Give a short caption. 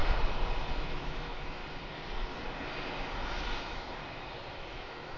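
Jet engines of a Lufthansa Airbus A320-family airliner landing.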